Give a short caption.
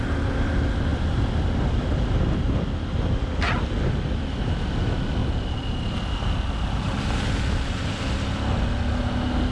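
Motorcycle engine running as the bike rides along, its note coming and going over a steady low rumble of road noise.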